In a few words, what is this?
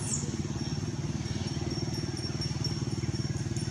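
vehicle engine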